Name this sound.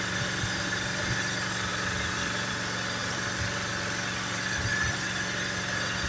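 engine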